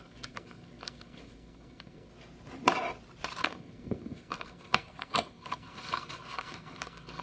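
Clear plastic blister packaging crinkling and clicking as a plastic fidget spinner is handled and pressed back into its tray: an irregular run of sharp clicks and rustles, loudest about three seconds in.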